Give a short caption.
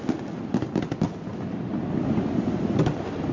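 Aerial fireworks shells bursting in a dense, continuous barrage.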